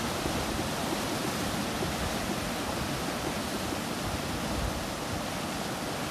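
Whitewater of a river rapid's standing wave rushing steadily.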